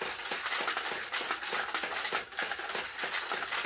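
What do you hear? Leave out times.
Purely mechanical pachinko machine in play: steel balls shot by the hand lever clatter down through the pins and into the tray in a continuous metallic rattle.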